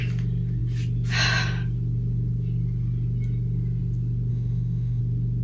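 A steady low hum, with a few short breathy sounds over it. The loudest comes about a second in: a heavy exhale from someone winded after exercise.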